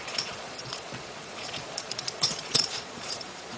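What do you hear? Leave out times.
A pug-mix puppy making small faint sounds at close range as it plays, with scattered soft clicks and scuffles.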